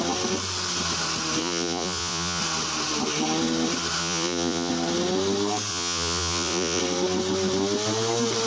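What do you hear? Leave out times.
1977 Suzuki DT9.9 two-stroke twin-cylinder outboard motor running in a test tank, revved up and back down several times so its pitch rises and falls.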